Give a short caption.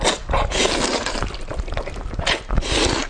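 A man slurping up mouthfuls of spicy fried noodles and chewing them, close to a clip-on microphone.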